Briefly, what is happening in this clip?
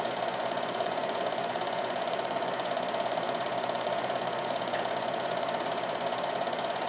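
Film projector running with a steady whir and clatter.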